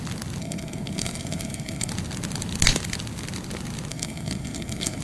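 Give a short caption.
Wood fire burning in a glass-fronted fireplace.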